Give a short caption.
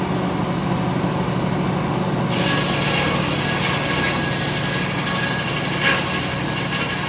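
Sawmill engine running steadily.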